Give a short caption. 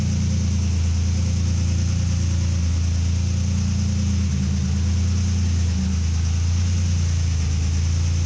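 Car engine idling steadily while it warms up after a cold start.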